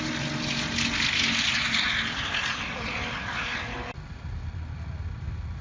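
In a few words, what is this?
race car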